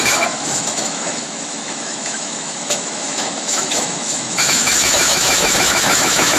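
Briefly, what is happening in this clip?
Excavator-mounted hydraulic breaker hammering the concrete of a motorway overpass in rapid, steady blows.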